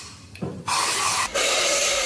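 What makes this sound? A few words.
spray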